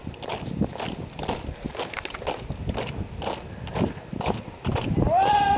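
Hard-soled boots of a squad marching in step on concrete, striking together about twice a second. Near the end a single long drawn-out shouted call rises and holds.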